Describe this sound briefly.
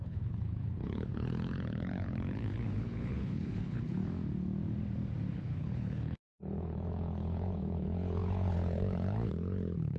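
Racing quad (ATV) engines revving up and down as riders accelerate and ease off.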